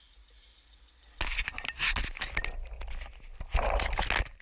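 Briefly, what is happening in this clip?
Close handling noise from a GoPro action camera being pulled off its handlebar mount.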